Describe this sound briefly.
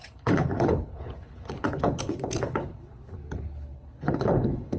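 Metal pipe wrench clicking and knocking against a PVC tank nipple fitting and the plastic water tank as the wrench is set on and the fitting is turned.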